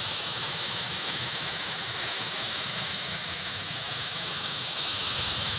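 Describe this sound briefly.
Pressure washer jet spraying water into a car's open door frames and over its body and the wet ground: a steady hiss.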